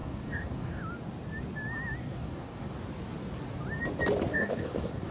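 A songbird singing short warbled phrases again and again, with a higher down-slurred note near the middle, over a steady rushing background noise. A brief burst of knocks and rustling about four seconds in is the loudest moment.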